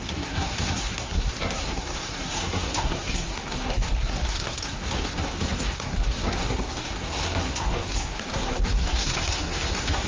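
Hooves of several horses clip-clopping on a paved street: a dense, steady run of clops over a low rumble.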